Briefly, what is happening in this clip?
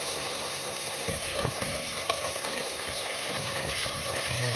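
Cubed raw mutton liver sizzling as it fries in hot oil with browned onions, stirred with a steel ladle that gives scattered light clicks against the pot.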